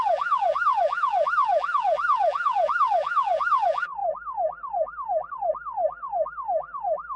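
Police car siren in a fast yelp, its pitch rising and falling about two and a half times a second, cutting off suddenly near the end.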